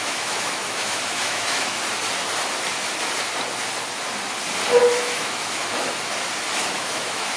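Steady background hiss, with one short pitched sound about four and a half seconds in.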